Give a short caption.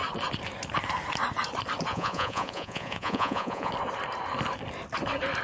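A pen scribbling fast on loose-leaf lined paper close to the microphone: a dense scratching in rapid back-and-forth strokes.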